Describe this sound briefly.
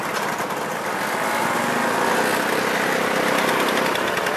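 Several motorcycle engines running together, a steady, dense engine din.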